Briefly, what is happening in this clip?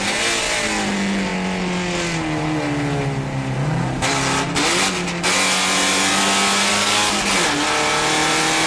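Porsche 944 Spec race car's four-cylinder engine heard from inside the cabin at racing speed.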